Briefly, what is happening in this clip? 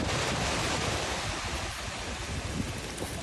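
Ocean surf washing on a beach, with wind buffeting the microphone.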